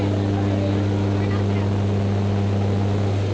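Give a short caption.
Propeller aircraft engines heard from inside the cabin.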